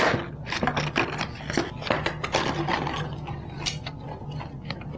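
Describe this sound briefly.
Toy packaging being unwrapped by hand: irregular crinkling, tearing and crackling.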